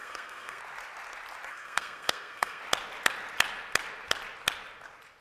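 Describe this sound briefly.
Audience applauding.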